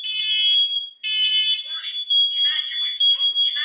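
Fire alarm going off again and again: a steady high-pitched tone runs throughout, with a horn blaring in pulses about once a second that stop about halfway through.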